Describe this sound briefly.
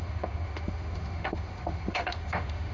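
Wooden rolling pin rolling dough on a wooden chakla, with scattered light clicks and knocks as the pin and board shift.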